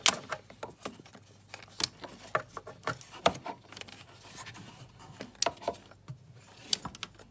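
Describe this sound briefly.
Irregular metallic clicks, clinks and short rattles of hand tools and small parts being handled in a car's engine bay, with a ratcheting spanner used on the new coolant temperature sensor in the engine block.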